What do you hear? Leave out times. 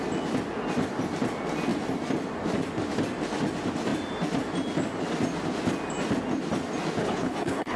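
Parade percussion: drums played in a fast, loud, unbroken rattle.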